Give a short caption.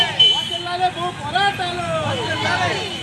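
Marchers chanting political slogans.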